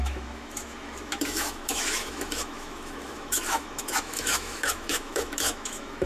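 Metal spoon scraping and clinking against a pan as food is stirred, in irregular short scrapes and clicks.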